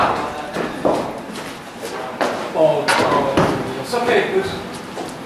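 Several sharp knocks of a cricket ball striking bat and netting in a large indoor practice hall, with people talking between them.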